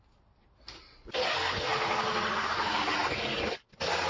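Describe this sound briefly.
A power tool run in several bursts against the sheet-metal van roof while trimming the fan hole to size.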